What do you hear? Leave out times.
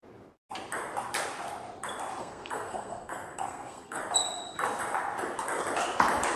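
Plastic table tennis ball being hit back and forth and bouncing on the table.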